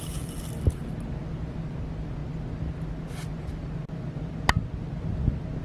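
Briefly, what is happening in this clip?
Granola poured onto a bowl of yogurt and blueberries.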